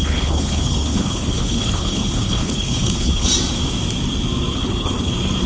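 Dover hydraulic elevator running as its glass cab rises: a steady low hum with hiss and a thin, steady high tone.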